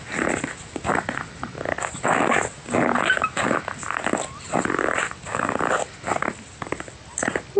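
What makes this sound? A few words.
footsteps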